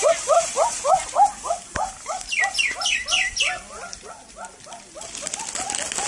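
Rapid run of animal calls, about four a second, that die away over several seconds and cut off abruptly near the end, with a few higher chirps partway through.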